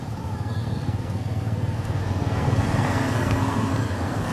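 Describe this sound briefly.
A motor vehicle's engine running with a steady low hum.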